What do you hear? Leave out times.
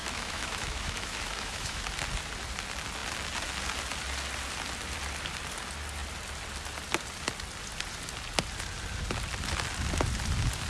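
Steady rain falling on pavement.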